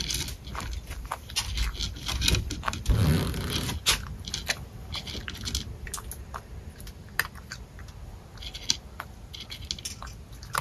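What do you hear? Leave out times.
A cat eating dry kibble from a wooden tray: quiet, irregular crunching and chewing of the hard pellets.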